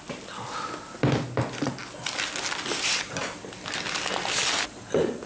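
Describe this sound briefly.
A few separate knocks and thuds with bursts of rustling in between, in a small room.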